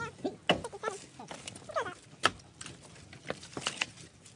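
Sharp knocks of split firewood pieces being handled, the loudest right at the start, with a short vocal sound about two seconds in.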